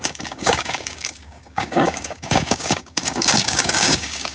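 Plastic shrink wrap crinkling and tearing as it is peeled by hand off a cardboard trading-card box, in irregular crackles and rips.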